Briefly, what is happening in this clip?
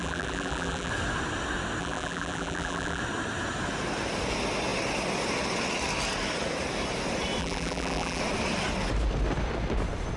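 Loud, steady rushing of floodwater.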